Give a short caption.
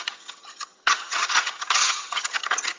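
Thin clear plastic packaging crinkling and rustling as toy cooking pots are pulled out of it.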